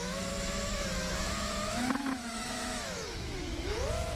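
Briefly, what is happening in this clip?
Electric motors and propellers of a small remote-controlled drone, heard from its onboard camera, whining steadily.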